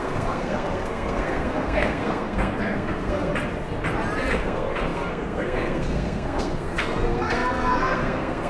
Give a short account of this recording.
The wonderful reverberant interior spaces of the Childrens Museum. Recorded with a Mix Pre 6 II with 2 Sennheiser MKH 8020s